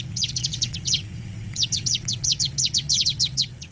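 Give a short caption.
Bar-winged prinia singing.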